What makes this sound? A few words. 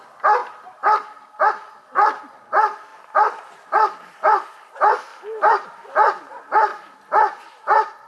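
dog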